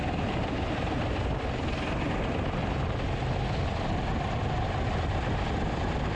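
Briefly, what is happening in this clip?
Sodi racing kart engine heard onboard at racing speed, its note shifting up and down with the throttle, with wind rushing over the microphone.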